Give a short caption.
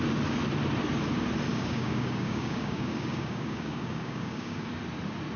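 Humsafar Express passenger coaches rolling past at speed, a steady rumble and rattle of wheels on the rails that slowly fades as the train draws away.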